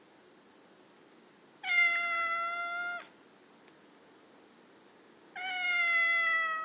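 Domestic cat giving two long, annoyed meows, each about a second and a half long and sliding slightly down in pitch.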